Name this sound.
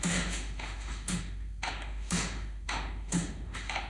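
paintbrush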